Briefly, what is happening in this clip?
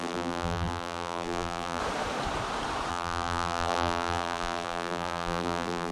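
Ocean surf washing and breaking over shoreline rocks, a steady wash of water, with gusts of wind buffeting the microphone now and then.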